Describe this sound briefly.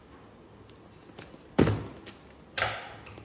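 Clear plastic shrink-wrap being torn and peeled off a cardboard box, crinkling and crackling. A few sharp isolated crackles come first.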